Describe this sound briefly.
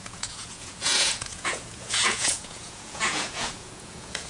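Pokémon trading cards being slid one by one through the hands: a few soft swishes of card on card, with light clicks of card edges.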